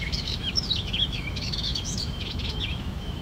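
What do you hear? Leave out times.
Songbirds singing in the background.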